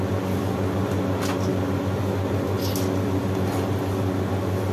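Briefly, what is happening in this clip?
Scattered light metallic clicks and clinks of tools and chainsaw parts being handled, over a steady low mechanical hum.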